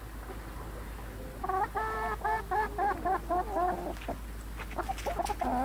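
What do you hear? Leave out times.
Free-range brown hens clucking as they feed.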